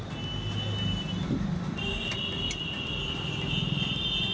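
Steady street traffic noise, with a high-pitched steady tone joining about two seconds in and holding.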